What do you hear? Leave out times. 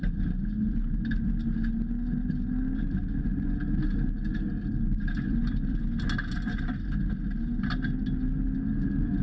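BMW E46 Compact rally car heard from the cabin, driven hard on gravel. The engine note climbs under acceleration and drops back at each gear change, again and again, with sharp knocks and rattles from gravel striking the car.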